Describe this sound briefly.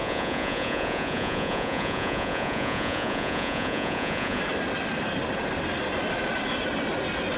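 Loaded freight hopper cars rolling past close by, their steel wheels clacking over the rail joints in a steady rhythm. A wavering high-pitched squeal from the wheels on the rails runs on top.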